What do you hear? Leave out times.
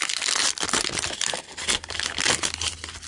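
Foil trading-card pack being torn open by hand, the wrapper crinkling and ripping in a run of uneven, sharp crackles.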